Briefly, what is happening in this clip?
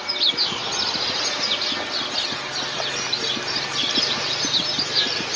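Outdoor ambience with birds chirping, a steady stream of short high notes.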